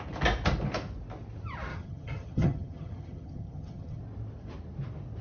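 A bedroom door being handled as someone walks out of the room: a few quick knocks, a short falling creak, then a louder thump, and one more click near the end.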